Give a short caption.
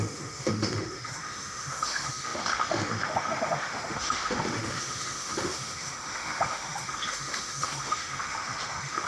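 Bhatura dough deep-frying in hot oil in a karahi: a steady sizzle with small crackles, swelling briefly now and then as the oil bubbles up around the bread.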